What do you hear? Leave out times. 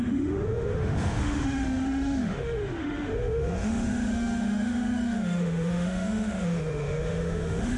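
FPV quadcopter's brushless motors and propellers whining, the pitch swinging up and down over and over as the throttle is worked, with a rushing noise of air over the craft.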